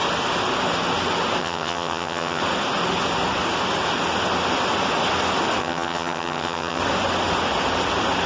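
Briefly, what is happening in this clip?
Heavy rain pouring down steadily, heard from under a porch roof.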